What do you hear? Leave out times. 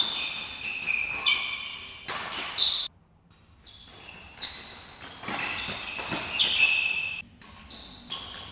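Badminton doubles rally: rackets crack sharply against the shuttlecock, and court shoes squeak in short high chirps on the wooden floor, all ringing in a large hall.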